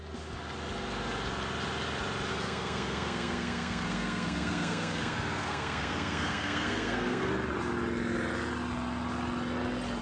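Toyota Land Cruiser 76 Series V8 turbo-diesel running steadily under load as it tows a heavy boat trailer over beach sand, its pitch shifting up and back down around the middle.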